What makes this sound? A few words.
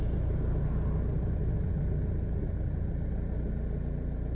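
vehicle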